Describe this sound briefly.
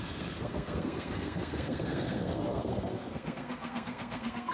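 Narrow-gauge steam train heard from inside a moving carriage: wheels rumbling and clattering steadily on the rails.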